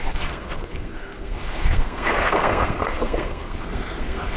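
A hooked fish being fought beside a boat: water sloshing and splashing in bursts, over a steady low rumble of wind on the microphone, with a single sharp knock about two seconds in.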